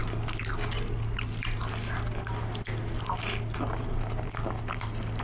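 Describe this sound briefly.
Close-miked mouth sounds of a person eating rice mixed with dal and vegetable curry by hand: chewing with many small irregular clicks and smacks. A low steady hum runs underneath.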